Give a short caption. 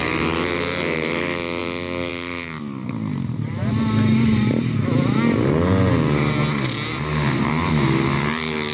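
Pit bikes racing on a dirt track, their small single-cylinder engines revving up and falling off again and again through gear changes and corners as they pass.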